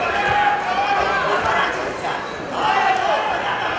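Several voices shouting over one another in a large, echoing hall, the way coaches and spectators shout at a wrestling bout, with a few low thumps underneath.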